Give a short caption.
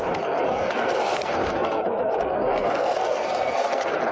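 Skateboard wheels rolling steadily over rough concrete.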